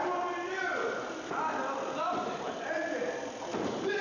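Indistinct voices talking through most of the stretch, with a single sharp thud on the wrestling ring mat near the end.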